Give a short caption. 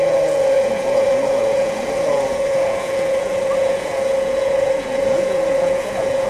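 A steady machine whine held on one pitch, with faint voices of people underneath.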